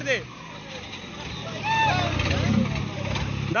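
Sonalika DI 750 III tractor's diesel engine running under heavy load as it strains against another tractor in a tug-of-war pull, with the rumble swelling about two seconds in. Men shout "de!" to urge it on at the start and again near the end.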